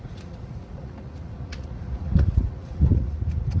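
A small cardboard box being handled and opened by hand: a few faint clicks and scrapes, with two dull low bumps a little past halfway and about three-quarters through.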